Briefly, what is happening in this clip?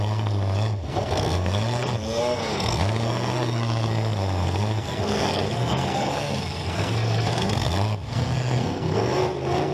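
Demolition derby car's engine heard from onboard, revving up and falling back again and again through open exhaust stacks in the hood.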